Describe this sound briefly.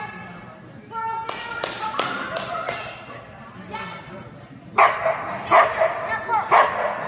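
A dog barking.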